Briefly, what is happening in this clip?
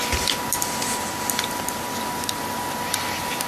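Small screwdriver and tiny screws clicking against a Nokia X7 phone's case as its last top screws are driven in finger tight.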